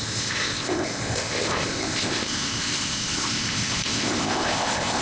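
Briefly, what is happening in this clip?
Pot of stew boiling on the stove.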